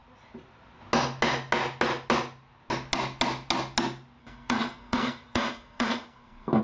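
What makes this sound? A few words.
hammer and chisel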